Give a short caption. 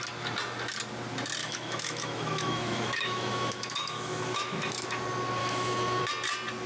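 Hand ratchet wrench clicking and metal clinking on the clutch cover bolts, which are being tightened by hand a half to three-quarter turn at a time in a crisscross pattern. The clicks come in irregular runs.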